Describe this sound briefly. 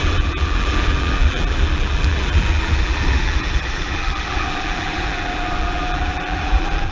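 Rental kart's Honda engine running on track.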